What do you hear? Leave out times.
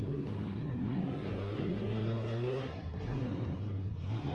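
Several demolition derby cars' engines revving up and down at once, loud and continuous, their pitches rising and falling as the cars accelerate across the dirt arena.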